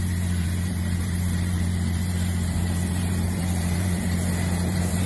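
Ridable miniature live-steam replica of a GWR King Class locomotive running past, its steam hissing, over a steady low hum.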